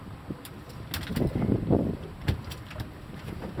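Steady low rumble of wind and the boat, with several sharp knocks and clicks and a louder scuffling stretch about one and a half seconds in, as the line is worked free from the cobia on the fibreglass deck.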